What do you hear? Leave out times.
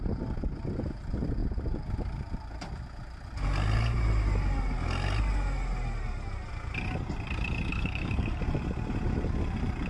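Kubota MU4501 tractor's four-cylinder diesel engine running under load while its hydraulics tip the loaded trolley.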